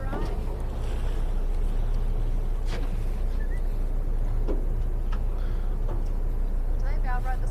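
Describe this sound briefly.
Steady low engine hum of a tour boat under way, with a haze of wind and water noise.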